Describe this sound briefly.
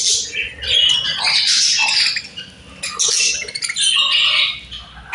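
Flock of budgerigars chirping and chattering in bursts as they crowd together to feed, with short sharp clicks mixed in.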